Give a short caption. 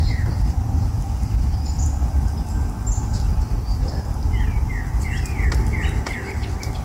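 Small songbirds chirping in quick runs of short falling notes, over a steady low rumble.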